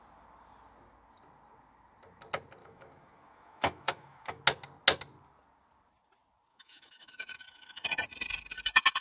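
A handful of sharp metal clicks and knocks as a stub axle is worked onto a Land Rover swivel housing. Then, after a short pause, a file rasps in quick, even strokes, scraping excess paint off the painted brake backplate, getting louder near the end.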